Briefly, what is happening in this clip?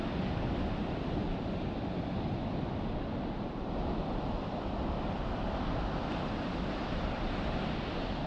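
Surf washing onto a sandy beach, a continuous rush of breaking waves, with wind rumbling on the microphone.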